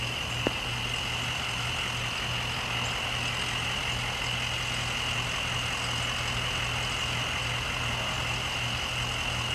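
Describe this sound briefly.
CSX diesel freight locomotive idling steadily while the autorack train stands still, a constant low hum.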